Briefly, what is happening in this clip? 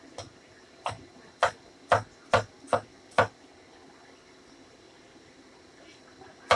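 Chinese cleaver chopping through a cucumber onto a wooden cutting board.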